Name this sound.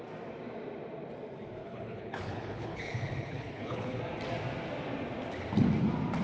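badminton racket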